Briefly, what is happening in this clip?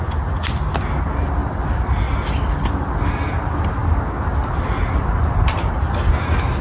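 A folding grafting knife shaving the base of a green avocado scion into a wedge: scattered soft clicks and scrapes of the blade through the stem, over a low steady background rumble.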